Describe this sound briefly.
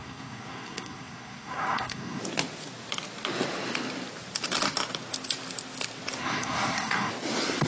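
Scattered light clicks and taps of plastic laptop parts and a wire being handled while the DC jack cable is worked free of its routing in the chassis.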